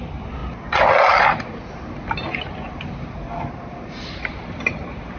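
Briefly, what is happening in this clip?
Metal and plastic parts of an LG108 latch assembly handled on a desk.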